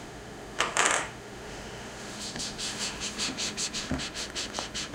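Felt-tip marker scribbling on sketchbook paper: quick, even back-and-forth scratchy strokes, about four or five a second, starting about two seconds in. A brief, loud voice cuts in near the end.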